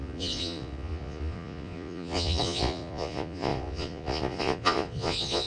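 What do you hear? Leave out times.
A spatula scraping and stirring dry pollard (wheat bran) in a metal wok while it is dry-roasted. It starts as a few short scratchy scrapes.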